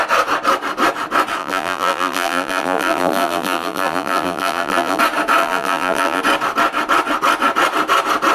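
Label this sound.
rasp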